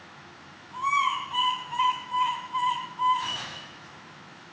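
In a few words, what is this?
animal call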